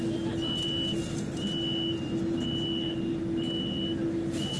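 Door-warning beeper of a driverless people-mover train standing at a station platform, sounding a short high beep about once a second, over a steady low hum heard inside the car.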